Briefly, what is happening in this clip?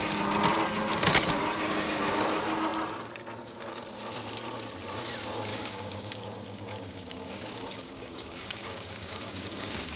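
A 1/10-scale Traxxas TRX-4 RC crawler driving off-road.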